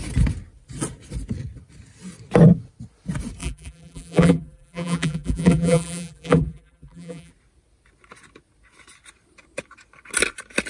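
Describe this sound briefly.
Close handling noises, with no speech.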